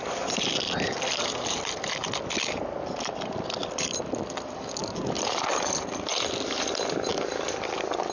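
Clear plastic tackle box and hard-bodied fishing lures being handled: a run of small clicks, rattles and scrapes as lures are picked through and a metal snap is worked, with two louder scrapes, one about half a second in and one past the middle.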